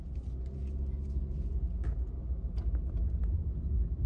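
Steady low rumble of a car running, heard from inside the cabin, with a few faint clicks.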